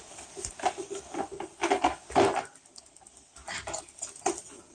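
A small child's faint, scattered vocal sounds mixed with soft handling noises of a plastic toy pram, with one short louder sound about two and a half seconds in.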